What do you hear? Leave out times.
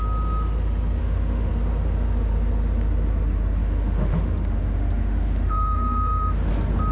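Cat excavator's diesel engine running steadily.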